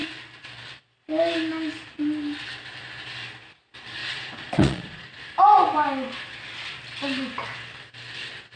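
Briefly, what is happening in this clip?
A child's voice making wordless, high-pitched exclamations and a held hum, ending in a couple of "oh"s.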